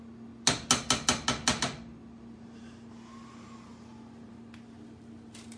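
A metal spoon rapped about seven times in quick succession against a saucepan to knock off the last of the cream cheese topping, about half a second in.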